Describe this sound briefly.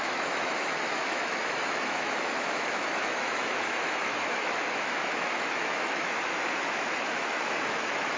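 The 9/11 Memorial reflecting pool's waterfall.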